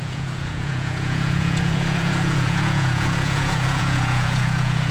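An engine running with a steady low hum, growing a little louder from about one and a half seconds in, as from a motor vehicle nearby.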